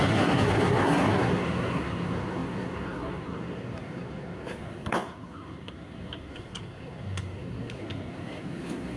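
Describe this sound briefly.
A vehicle passes by.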